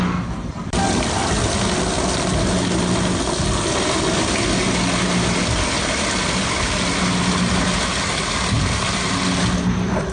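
Tap water running from a water tank into a plastic basin, starting suddenly about a second in and shut off shortly before the end.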